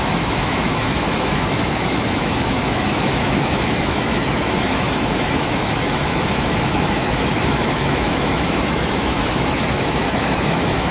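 Steady, even roar of a colour coating line's machinery running in the factory hall, with a faint steady whine.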